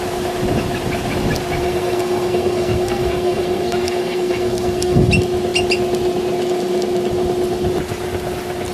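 A steady machine hum holding one constant pitch, with light plastic clicks and a soft thump about four and a half seconds in as a trigger spray head is handled on a plastic spray bottle.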